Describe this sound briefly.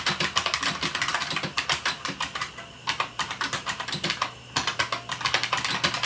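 Fast, continuous typing on a bolt-modded 1992 IBM Model M Space Saving Keyboard with buckling-spring switches: a dense clatter of key clicks with a few brief pauses.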